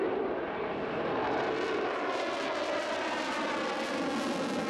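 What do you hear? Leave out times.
Eurofighter Typhoon FGR4 fighter jet manoeuvring overhead, its twin Eurojet EJ200 turbofans giving loud, continuous jet noise. The tone sweeps up and down as the aircraft moves and turns.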